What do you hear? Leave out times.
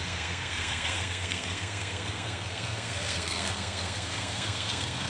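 A pack of racing trucks' big turbodiesel engines running hard together, a loud steady drone.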